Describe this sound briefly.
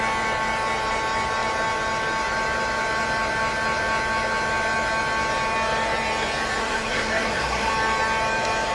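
Steady electrical hum made of several constant tones over a faint hiss.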